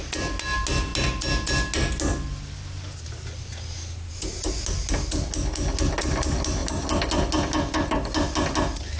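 Small hammer tapping a steel drift punch to seat the new pads' retaining pins in a VW Bus front disc brake caliper: a quick run of light metallic taps that ring, a pause of about two seconds, then a longer steady run of taps, about five a second.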